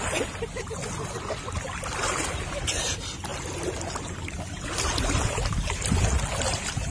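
Shallow seawater sloshing and splashing, with a sharper splash about two and a half seconds in.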